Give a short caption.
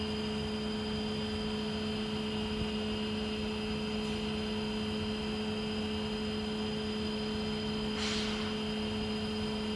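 Thermo Scientific Sorvall ST16 benchtop centrifuge spinning at about 1900 rpm, a steady hum made of several constant tones.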